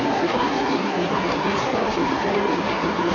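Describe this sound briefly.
1887 Eickhoff four-stroke hot-bulb hit-and-miss engine (8 hp, kerosene) running slowly: a steady mechanical clatter from its valve gear and side shaft.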